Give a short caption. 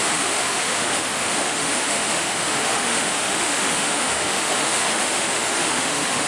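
Fast-flowing river water rushing and churning along a stone embankment: a loud, steady rush.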